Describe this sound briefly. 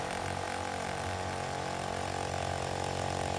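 Bosch hammer drill with a 2-inch diamond core bit running steadily as it cores through a brick wall.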